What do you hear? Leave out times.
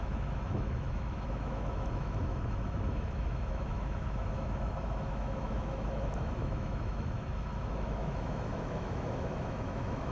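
Train running along the track: a steady rumble of wheels on rails with a faint steady whine.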